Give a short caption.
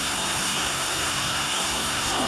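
Electric power drill starting up and running steadily with a high whine, drilling into a hollow clay-brick ceiling.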